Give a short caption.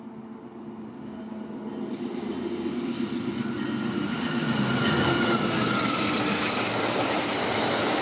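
Amtrak Downeaster passenger train approaching and passing at speed.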